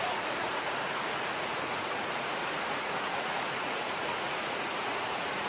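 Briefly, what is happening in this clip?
Monsoon-swollen hill stream rushing and splashing down a steep rock cascade, a loud, steady roar of white water.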